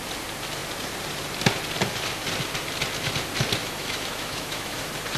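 Steady hiss with a faint low hum, as on an old camcorder tape. From about one and a half seconds in come irregular light knocks and clicks, the first the loudest.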